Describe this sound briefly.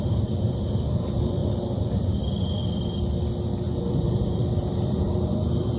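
Steady low rumbling drone, with a thin steady hum and a faint, even high-pitched whine above it, unchanging throughout.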